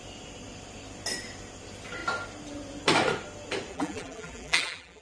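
A metal spoon clinking against a steel mixer-grinder jar, then the jar being handled and set back onto the mixer base. The result is a series of sharp clinks and knocks, the loudest a little past the middle, over a steady background hum.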